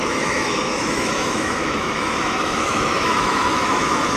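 Steady rushing hiss of steam venting from a hot-spring crater, growing slightly louder near the end.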